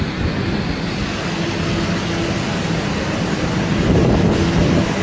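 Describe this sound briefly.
Steady low rumble of a heavy machine's engine running.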